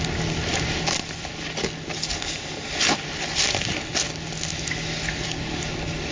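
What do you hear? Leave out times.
Footsteps through dry brush.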